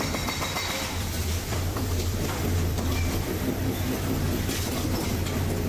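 Yanmar excavator's diesel engine running hard under load, with concrete cracking, crunching and rattling as the hydraulic demolition jaw tears a slab from a wall. The engine's low hum stays steady throughout, and the crackle of breaking concrete comes in dense, irregular clatters over it.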